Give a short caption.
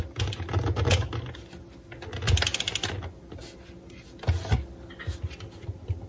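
Scattered plastic clicks, knocks and scrapes as the clear bean hopper of a Bodum Bistro electric burr grinder is seated, twisted to lock and lifted off its body.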